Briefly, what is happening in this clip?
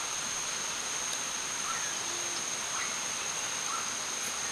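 Rainforest ambience: a steady high-pitched insect drone.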